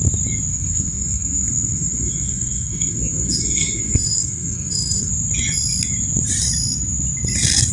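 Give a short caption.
Steady high-pitched drone of insects.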